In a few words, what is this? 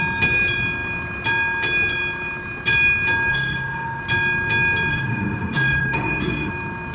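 crossing bell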